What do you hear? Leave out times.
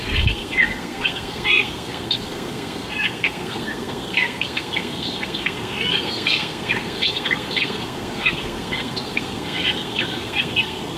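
Small birds chirping and calling throughout, many short high notes in quick succession, over a steady background hiss. A few low thumps stand out.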